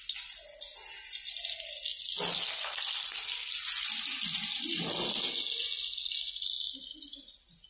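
Hot oil sizzling in a steel wok as whole boiled potatoes are dropped in, the sizzle jumping louder twice, about two and a half and four seconds in, as more potatoes go into the oil.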